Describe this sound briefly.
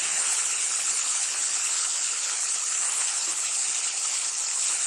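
Rui fish pieces sizzling as they fry in hot mustard oil in a kadai: a steady, loud hiss of frying.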